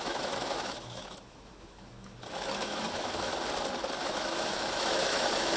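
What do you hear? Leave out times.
Bernina sewing machine stitching through a coiled clothesline rope bowl.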